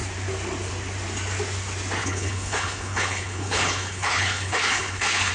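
Labeling machine running with a steady low hum. About halfway through a regular clacking starts, about two strokes a second, and grows louder as it repeats.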